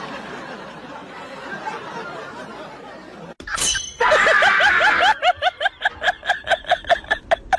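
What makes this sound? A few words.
laughter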